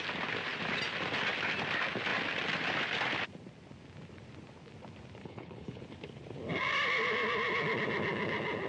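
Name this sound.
horses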